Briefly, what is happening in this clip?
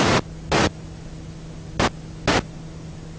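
Television static.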